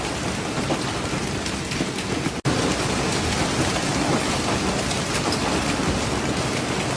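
Hailstorm: hail and heavy rain pelting the ground and the porch roof in a dense, steady patter. It cuts out for an instant about two and a half seconds in and comes back a little louder.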